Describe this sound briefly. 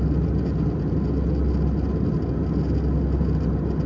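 Cabin noise of an Airbus A320 in flight: a steady roar of engines and airflow with a deep drone.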